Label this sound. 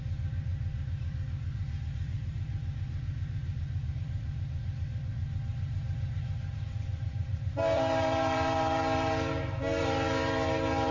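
train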